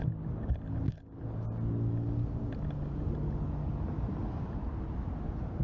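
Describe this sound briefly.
A motor vehicle's engine running steadily close by, its low hum shifting slightly in pitch.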